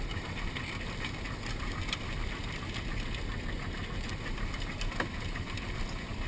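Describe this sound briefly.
Steady, muffled low rumble of the skiff's idling outboard motor.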